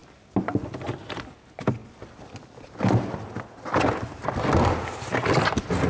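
Irregular knocks and thuds with some rustling as the frunk trim of a Tesla Model S is handled, the loudest knock about four and a half seconds in.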